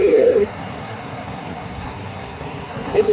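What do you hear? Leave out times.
Surf and wind noise on the microphone.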